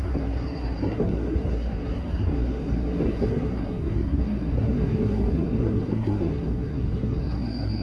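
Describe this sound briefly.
JR E231-series electric commuter train running on track, heard from inside the front car: a steady low rumble of wheels on rail.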